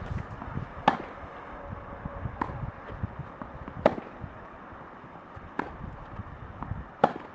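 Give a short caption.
Tennis racket striking the ball in a steady baseline rally.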